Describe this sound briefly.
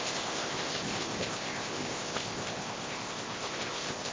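Heavy rain falling steadily on a hard surface: a dense, even hiss of drops, with a few single louder drop hits standing out now and then.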